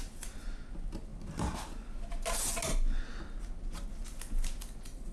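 Binding tape pulled off a heavy shop tape dispenser and torn off, with softer rasping from the unrolling tape between a few sharp clicks and taps. The loudest of these comes about two and a half seconds in.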